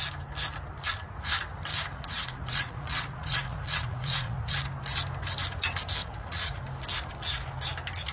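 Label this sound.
ratchet wrench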